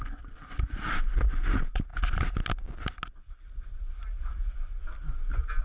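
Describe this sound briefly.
Steady low rumble of a dive boat out on the water.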